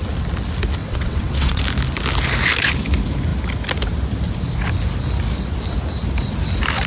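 Steady high-pitched insect drone, with footsteps and rustling among leaves and a louder rustle about two and a half seconds in.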